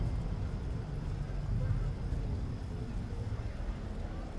Linz, Taubenmarkt - street ambience /w sound installation
street ambience at Taubenmarkt Linz, trams, cars, people passing, a fountain, a sound installation
(Sony PCM D50, Primo EM172)